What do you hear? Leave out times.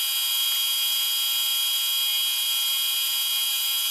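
Vertical milling machine cutting metal with a quarter-inch end mill under power table feed.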